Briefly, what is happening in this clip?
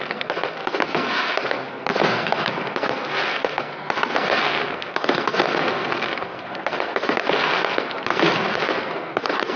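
Aerial fireworks display.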